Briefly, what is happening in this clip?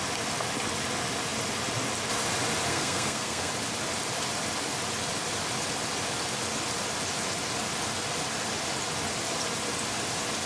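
Chicken wings frying in hot oil.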